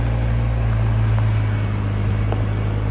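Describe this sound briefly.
Land Rover LR2 engine running at low revs as the SUV crawls over a rutted, rocky dirt trail, with a few sharp knocks along the way.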